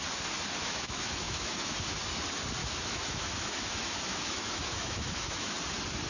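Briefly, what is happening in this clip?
A fast-flowing mountain waterfall, a loud steady rush of falling water.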